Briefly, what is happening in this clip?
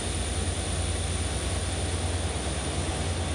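Renfe locomotive hauling Talgo coaches slowly into an underground station.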